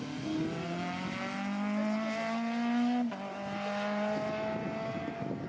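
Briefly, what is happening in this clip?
Citroën C2 rally car accelerating hard past, its engine note climbing.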